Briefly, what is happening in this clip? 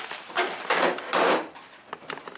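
A refrigerator door and plastic bottles being handled: knocks, clunks and rustles as a gallon jug and a bottle are taken out.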